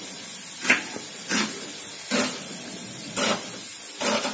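Kitchen knife cutting an onion on a small wooden cutting board: about five separate short cuts at uneven intervals, over a steady faint hiss.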